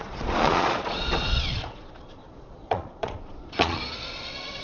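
Cordless drill's motor whining steadily as it backs screws out of a door frame, starting just under four seconds in after a sharp click; a shorter whine and some handling clatter come earlier.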